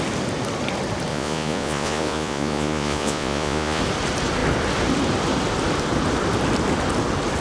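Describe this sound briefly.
Motor yachts running past at cruising speed: a steady rush of engine noise and wake on the water, with wind buffeting the microphone.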